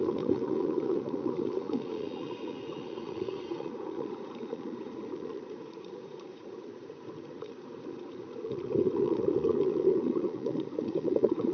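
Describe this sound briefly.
Scuba regulator breathing heard underwater.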